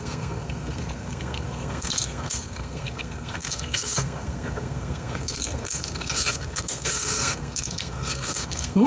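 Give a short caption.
A person slurping Buldak spicy stir-fried ramen noodles and chewing.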